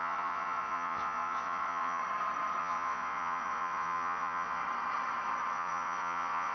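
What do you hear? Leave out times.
Athearn Genesis HO-scale SD60E model locomotive running on the track, its factory Tsunami 2 sound decoder playing a steady diesel engine sound through the small onboard speaker, with a thin high whine over it. The sound grows slightly louder as it goes.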